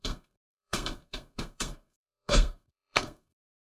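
A string of short, separate clicks and knocks from a black plastic project box being handled as its faceplate screws are taken out and set down. The loudest knock comes about two and a half seconds in, and the sounds stop about a second later.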